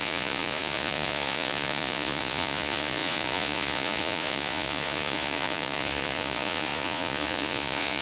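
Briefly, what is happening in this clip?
Paper roll production line running: steady machinery noise with a constant hum.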